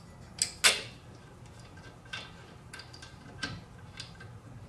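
Metal clicks and clinks of a brake caliper, pads and hand tools being handled as the caliper is fitted back over the new pads: a string of about seven sharp clicks, the loudest about half a second in.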